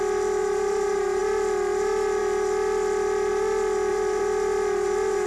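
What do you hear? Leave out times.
Diatone 250 quadcopter's brushless motors and propellers hovering in GPS hold, heard through its onboard camera: a steady hum whose pitch wavers slightly.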